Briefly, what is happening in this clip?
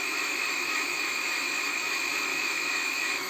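Countertop blender running at speed on a thin yogurt drink, a steady whirring with a high whine.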